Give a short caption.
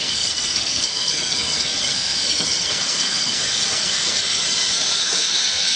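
Narrow-gauge steam locomotive letting off steam.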